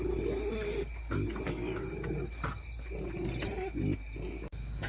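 An animal calling, a run of about five low calls, each roughly half a second to a second long.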